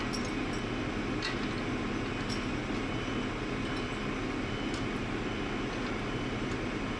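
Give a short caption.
Heavy truck diesel engine running steadily at close range, with a few light clicks as a chain is handled.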